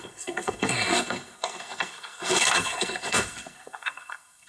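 Hard plastic dash trim panel of a 2003 Ford F-150 being pulled free. A sharp snap of a retaining clip letting go comes at the start, followed by several bursts of plastic scraping and rattling as the panel is worked out past the steering wheel.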